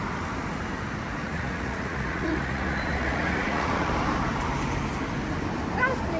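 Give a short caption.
Road traffic on a wet multi-lane street.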